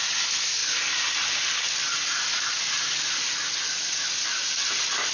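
Chicken wings, fajitas and short-rib tablitas sizzling on the grates of a Santa Maria-style grill over a post oak and charcoal fire, a steady hiss as the raw wings are laid on the hot grate.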